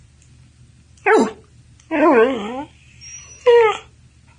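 A dog vocalizing in three separate calls: a sharp falling yelp about a second in, the loudest, then a longer call that wavers up and down in pitch, then a short yip near the end.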